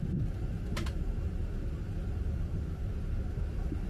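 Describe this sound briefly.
Steady low cabin rumble of a Boeing 777-200 parked at the gate, heard from a window seat.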